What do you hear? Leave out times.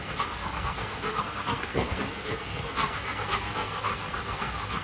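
Golden retriever panting quickly and steadily.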